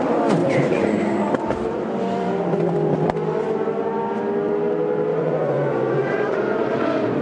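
Several open-wheel race car engines running at high revs together, their pitches sliding slowly and crossing as the cars pass, with a few sharp clicks.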